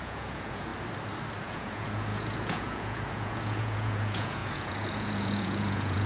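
A low steady engine hum under outdoor noise, getting louder over the second half, with a sharp click about two and a half seconds in and a fainter one later.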